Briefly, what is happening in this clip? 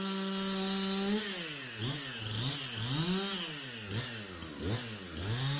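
Stihl two-stroke chainsaw limbing a fallen white pine.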